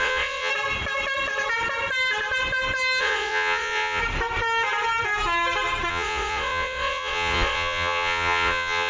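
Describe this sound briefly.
Bus telolet horn, a multi-tone air horn, playing a fast tune of stepped notes.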